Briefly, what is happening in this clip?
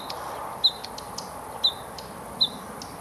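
Bluethroat calling.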